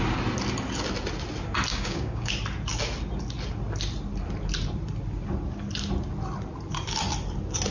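Monkey chewing crunchy potato chips, with irregular sharp crunches between bites.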